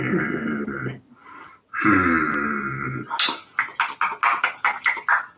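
A man's voice making growling dinosaur noises in three spells. In the middle comes a quick run of about nine sharp clicks.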